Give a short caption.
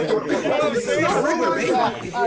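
Many voices talking over one another at once: overlapping chatter.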